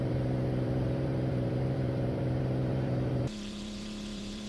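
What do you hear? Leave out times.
Titan T-51 Mustang's Suzuki V6 engine with short stack exhausts running steadily in cruise flight, a constant drone.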